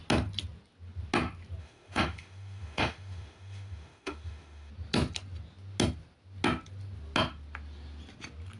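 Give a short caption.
Large knife chopping chicken into pieces on a wooden block.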